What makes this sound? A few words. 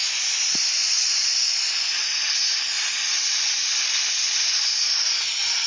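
static noise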